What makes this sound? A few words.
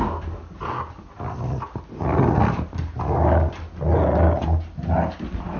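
dog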